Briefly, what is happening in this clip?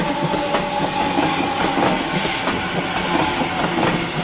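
A Sydney Trains Waratah (A set) double-deck electric train running close past, with wheels clicking over the rail joints and a whine that falls slowly in pitch as it slows on the approach to the platform.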